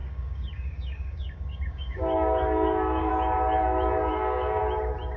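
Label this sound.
train horn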